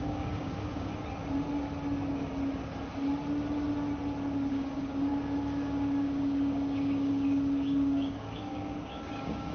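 Volvo crawler excavator running steadily while it digs: a constant droning tone over a low engine rumble, dropping out briefly a few times.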